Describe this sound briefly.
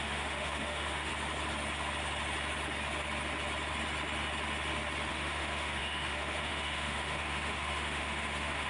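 Large vertical band sawmill running at a steady pitch and level while it saws slabs from a trembesi (rain tree) log.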